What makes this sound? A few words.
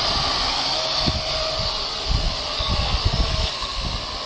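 drone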